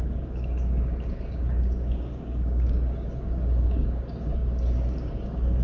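Aquarium filter running: a steady low hum with water trickling and dripping into the tank, and a few faint ticks.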